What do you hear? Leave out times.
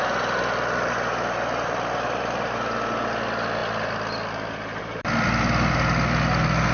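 Ford 4610 tractor's three-cylinder diesel engine running steadily under heavy load while pulling a trolley piled high with firewood.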